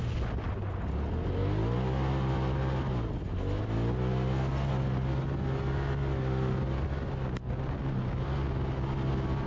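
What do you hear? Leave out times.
Straight-piped Polaris RZR turbo side-by-side engine running hard under load, holding steady revs.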